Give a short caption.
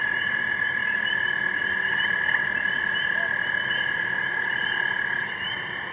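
Night frog chorus from a swamp: many short high chirps overlapping throughout, two long steady trills, and several short louder calls breaking in.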